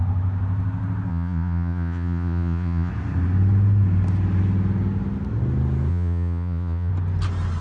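Rolls-Royce Ghost's twin-turbo V12 starting and idling, heard from inside the cabin. The idle rises and gets louder about three seconds in, then settles. A single click near the end.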